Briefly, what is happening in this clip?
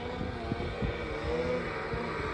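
Snowmobile engine running under way, its pitch rising and falling with the throttle.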